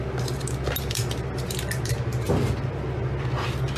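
Hands handling cardstock pieces and small craft tools on a cutting mat: a run of light clicks, taps and rustles, the sharpest about a second in.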